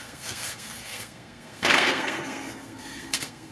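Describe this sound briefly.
A sponge wiping and scrubbing the grimy enamel floor of an oven in short rubbing strokes.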